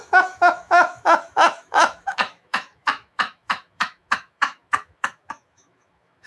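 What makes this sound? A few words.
laughter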